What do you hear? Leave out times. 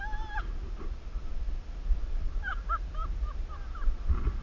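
Skis swishing through deep powder snow over a steady low rumble of wind on the camera's microphone.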